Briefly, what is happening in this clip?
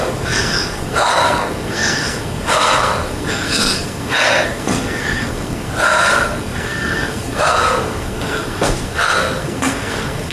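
A woman breathing hard under exertion.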